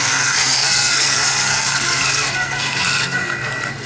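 Electric motor and gear drive of a Losi mini RC rock crawler whirring as it climbs, with its tyres grinding over the rough course; loudest for the first three seconds, then easing off.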